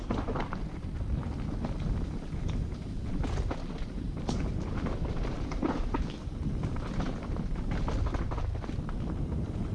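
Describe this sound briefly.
Wind rushing over a GoPro action camera's microphone while a mountain bike clatters and rattles over rough downhill trail, with frequent sharp knocks from the bumps.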